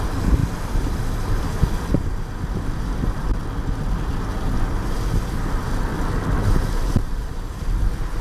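Steady road noise from inside a moving car: a low rumble with tyre hiss on wet pavement.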